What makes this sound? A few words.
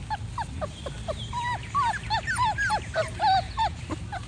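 puppy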